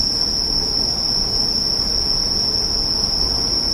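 Night insects, crickets by their sound, trilling steadily in one continuous high note, over a faint low background rumble.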